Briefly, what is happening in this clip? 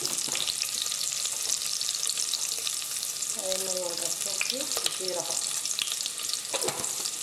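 Spices frying in hot ghee in an aluminium pressure cooker: a steady crackling sizzle of ginger, green chilli and black peppercorns as a tempering is made.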